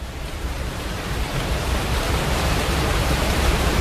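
Rain falling, fading in from quiet and growing steadily louder.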